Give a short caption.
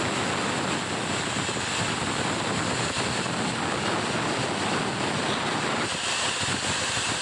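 Large sawmill band saw running loudly and cutting through a thick log slab as it is pushed along the table, a dense, steady mechanical din.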